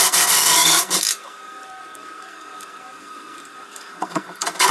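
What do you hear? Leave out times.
Cordless drill spinning a hole saw through a wooden door.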